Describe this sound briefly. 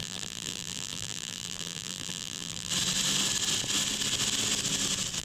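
Car engine running under way, its pitch rising and falling several times as it is driven through bends, over steady wind and road noise.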